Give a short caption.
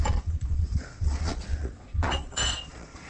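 Scattered clinks and knocks of household things being picked up and moved.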